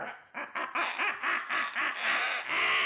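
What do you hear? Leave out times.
A man laughing in quick bursts.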